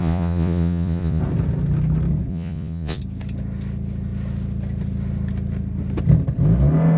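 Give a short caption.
Mazda Miata's four-cylinder engine running and revving.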